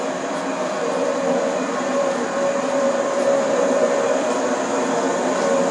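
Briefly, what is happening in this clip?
Passenger train moving slowly past close by.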